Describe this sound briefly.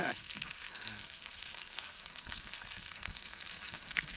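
Fish pieces frying in hot oil in a pan over a wood campfire: a steady sizzle dotted with small crackles and pops.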